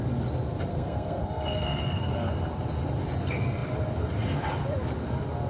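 A few faint, high chirping calls over a low steady background rumble, with one rising-and-falling call about halfway through.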